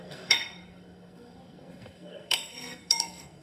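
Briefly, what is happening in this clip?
Metal utensils clinking against a steel pot and bowl while chopped coriander is tipped in.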